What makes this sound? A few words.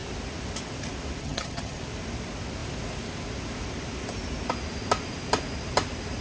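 knocking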